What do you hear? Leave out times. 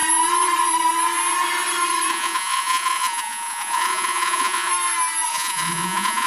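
Air Hogs Millennium Falcon toy quadcopter's four small rotors whining in flight, the pitch wavering up and down as the throttle changes.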